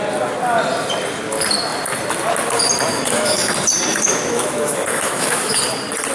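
Table tennis rally: the ball clicking off the paddles and the table in quick succession, starting about two seconds in.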